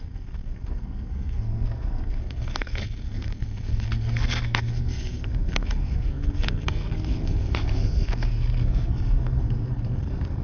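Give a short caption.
Inside a moving vehicle's cabin.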